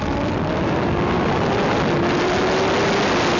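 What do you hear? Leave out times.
Supercharged inline-four engine of a Kawasaki Ninja H2R, heard from on board, pulling hard up through the gears with the revs climbing in steps.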